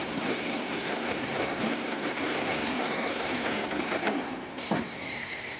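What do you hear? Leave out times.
PE pipe hole-punching machine running on plastic pipe: a steady mechanical hiss broken by a few sharp clicks, with a thin high whine coming and going in the later part.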